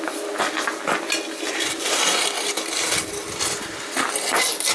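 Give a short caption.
Pieces of coal in a forge fire clinking and scraping as they are raked with a metal poker.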